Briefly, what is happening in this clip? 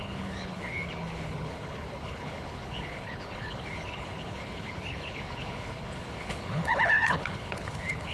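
Two goats head-butting in play.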